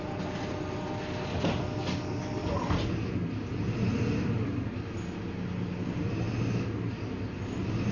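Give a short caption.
MAN NL283 city bus pulling away, heard from inside, its ZF automatic gearbox whining over the engine drone.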